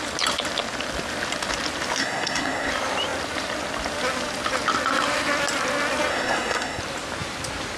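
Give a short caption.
Metal utensils clinking and tapping against a steel plate and wok as cooked shellfish are moved and cut.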